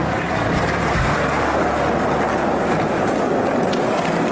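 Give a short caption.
Skateboard wheels rolling on concrete.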